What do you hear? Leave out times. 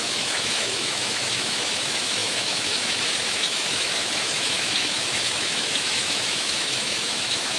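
Steady, even hiss with no distinct separate sounds.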